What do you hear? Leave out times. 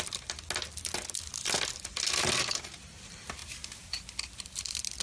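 Utility knife blade cutting through a bar of soap that has been scored into a grid, the small cubes crunching and breaking away in quick, irregular crisp scrapes, a few of them louder. The sound drops out abruptly a few times.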